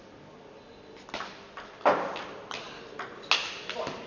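Table tennis rally: the celluloid-type ball clicking off the paddles and bouncing on the table, a quick run of sharp ticks starting about a second in, with the loudest hits about midway and near the end.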